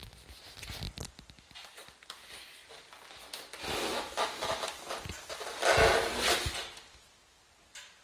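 Large cardboard box being handled and turned over, rubbing and scraping in a run of rustles and small knocks, loudest about five and a half seconds in.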